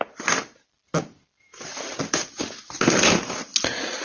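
Paper rustling as a hand shifts over the pages of a softcover workbook, after a few light taps in the first second or so. The rustling is loudest around the middle of the stretch.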